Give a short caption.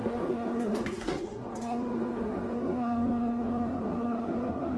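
Inside a 1977 DEVE hydraulic elevator car.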